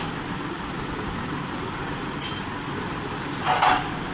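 A small metal part clinks once with a short bright ring about halfway through, then a clear plastic bag crinkles briefly near the end, over a steady low background.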